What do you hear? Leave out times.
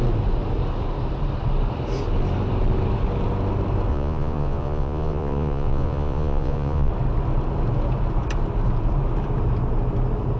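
Car interior driving noise picked up by a dashcam: steady engine and road rumble.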